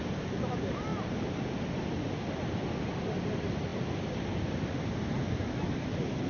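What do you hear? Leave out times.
Steady rushing noise of river water pouring over a low weir, mixed with wind buffeting the microphone.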